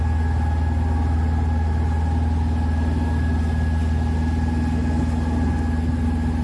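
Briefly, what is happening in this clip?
Open tour boat's engine running steadily under way, a deep drone with a steady whine above it, heard from on board.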